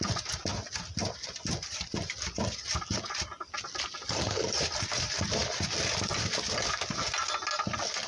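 A wooden stirring stick knocks against an aluminium pot as thick fufu dough is stirred and mashed, in a steady beat of about two strokes a second.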